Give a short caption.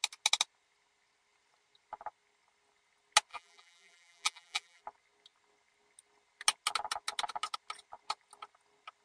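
Chef's knife chopping red onion on a wooden cutting board: scattered sharp taps of the blade on the board with quiet gaps between.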